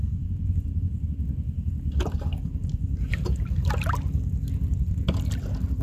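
Water splashing and trickling around a floating plastic-bottle fish trap as it bobs and tips, with short irregular splashes starting about two seconds in. A steady low rumble runs underneath.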